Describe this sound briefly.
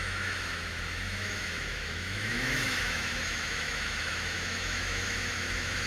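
Stock Arctic Cat XF 1100 Turbo snowmobile's turbocharged three-cylinder four-stroke engine running at trail speed.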